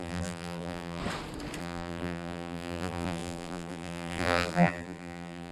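Steady low hum of a swarm of giant honeybees (Apis dorsata) flying off a nest that is being smoked, the colony releasing its bees. Scraping and rustling of the camera against tree bark runs underneath.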